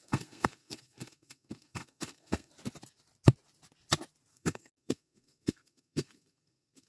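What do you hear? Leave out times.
Short-handled hoe chopping into loose forest soil and leaf litter while digging for bamboo shoots.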